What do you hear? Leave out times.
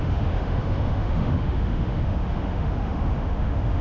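A car driving: steady road and engine noise, heaviest in the low end.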